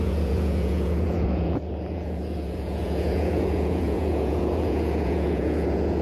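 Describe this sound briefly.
Diesel engines of a stationary passenger train running at idle: a steady, loud low drone with a constant hum.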